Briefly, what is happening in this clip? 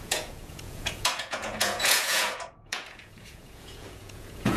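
Workbench handling noise: a few light clicks and knocks with short bursts of rustling, as the top bolts are taken out of a small engine's recoil starter.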